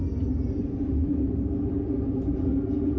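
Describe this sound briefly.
Paris Métro line 9 steel-wheeled train running, heard from inside the carriage: a steady rumble with a strong hum.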